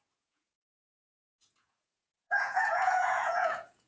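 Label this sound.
animal call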